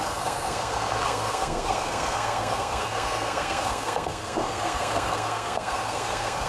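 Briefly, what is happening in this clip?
Sliced red cabbage, carrot and peppers sizzling steadily in a little olive oil in a hot stainless steel pan as they are stir-fried with a wooden spoon, with a few brief knocks of the spoon against the pan.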